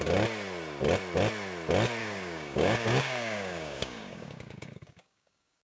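A small engine revved in about half a dozen quick blips, its pitch sliding back down after each, then fading out near the end.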